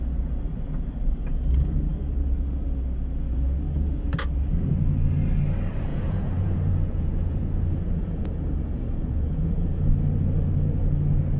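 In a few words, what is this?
car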